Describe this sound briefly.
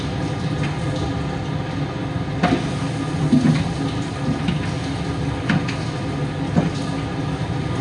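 Miele PT 5136 tumble dryer running in its drying phase: a steady hum of motor and fan as the drum turns, with irregular light clicks and knocks from the load tumbling inside.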